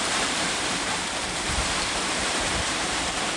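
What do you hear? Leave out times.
Heavy rain pouring steadily, a dense even hiss. A few short low rumbles of wind gust on the microphone.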